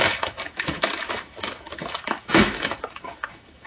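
Foil-lined Capri Sun drink pouches crinkling as they are handled and turned under the sewing machine's needle, with one sharp click about two and a half seconds in.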